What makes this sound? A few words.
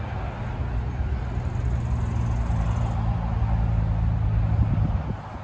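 vehicle engine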